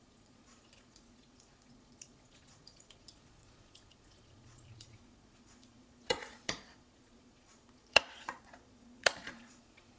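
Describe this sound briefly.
Kitchen handling sounds.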